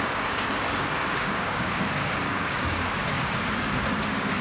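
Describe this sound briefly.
H0-scale model Eurocity train, an electric locomotive hauling passenger coaches, rolling along the layout's track: a steady hiss of small metal wheels on the rails with a light rumble and scattered faint clicks.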